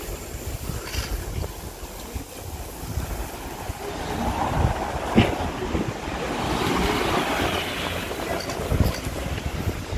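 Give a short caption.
Wind buffeting the microphone of a handheld camera on a moving bicycle, an uneven low rumble.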